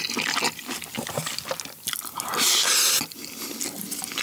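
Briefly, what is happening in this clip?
Close-up eating sounds of pork-belly kimchi stew: wet chewing and mouth clicks on kimchi and pork belly, and slurping of broth from a spoon.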